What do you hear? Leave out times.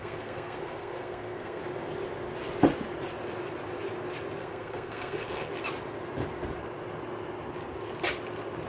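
Dog playing with and mouthing a plush toy.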